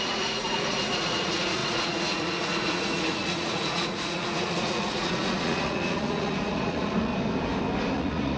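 Kawasaki C-1 military transport's twin JT8D turbofan engines running as the jet passes overhead and moves away: a steady loud rush with a high whine that slowly falls in pitch, the low rumble growing stronger in the second half.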